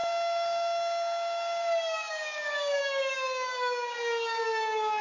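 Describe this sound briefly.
Fedelcode Model 5 electromechanical warning siren sounding the steady alert signal.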